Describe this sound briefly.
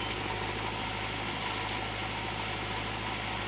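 Diesel engines of a JCB 3DX backhoe loader and a Mahindra tractor running steadily at close range.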